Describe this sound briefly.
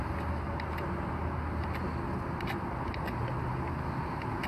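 Small electric gear motors of a Double E 17-channel remote-control excavator whirring steadily as the boom moves and the upper body swings.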